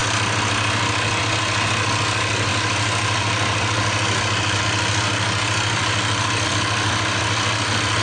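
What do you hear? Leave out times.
Soosan SD-1300E crawler drill rig drilling into rock: its diesel engine and the rapid hammering of the drill make a loud, steady din.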